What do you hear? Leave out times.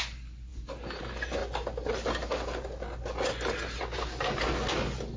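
Hands handling the plastic housing of a Mitsubishi EX240 projector.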